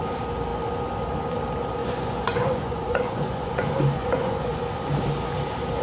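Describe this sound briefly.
Onions and mushrooms sizzling in a cast iron skillet on an induction cooker, with a steady whine held throughout.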